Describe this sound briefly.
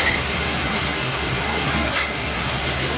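Steady low mechanical hum, with a few light metal clinks as the steel lids on top of a can oven are handled.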